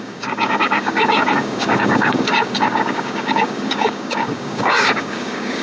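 Stylus writing on a screen: a run of short scratching strokes and taps as words are handwritten, with one louder, longer stroke about five seconds in.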